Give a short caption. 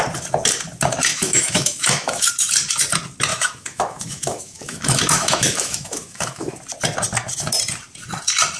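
Hand ratchet clicking in quick runs as bolts on a Peugeot 2.0 HDi's EGR valve are worked.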